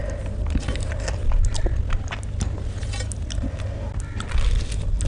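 Close-miked chewing of a mouthful of rice and fried eggplant, with wet mouth clicks and occasional crunches.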